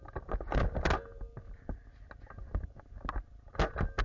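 Handling noise from a camera mounted on a toy Nerf blaster being moved about: irregular loud knocks and plastic clatter with rubbing between them.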